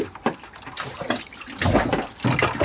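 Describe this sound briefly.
Irregular wet splashing and knocks as cleaned conch meat is scooped by hand from a plastic bucket of water and handled in a stainless steel bowl.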